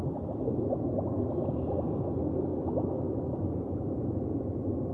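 Low underwater ambience: a steady, muffled rumble with occasional gurgling bubbles.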